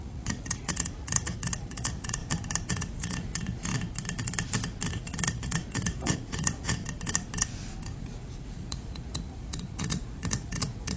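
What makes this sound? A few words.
glass bottle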